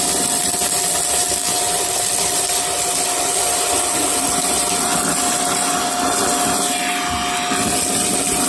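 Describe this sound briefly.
Shark vacuum cleaner running steadily with its upholstery tool sucking up loose confetti and glitter bits. A steady motor hum sits under a rush of air that rises and falls several times.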